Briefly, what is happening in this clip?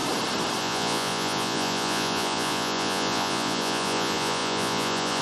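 Fast-flowing river rushing over rocks and small cascades in white water, a steady roar with no change.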